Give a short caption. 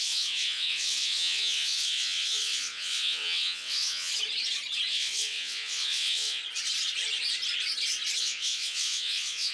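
A flock of budgerigars chattering and warbling without a break: a dense, steady, high twittering of many birds at once.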